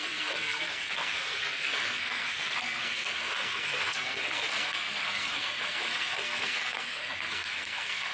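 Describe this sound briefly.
Plastic spoon mashing and scraping soft fish-bait dough in a plastic tray, with a few short clicks of the spoon against the tray. A steady hiss runs underneath.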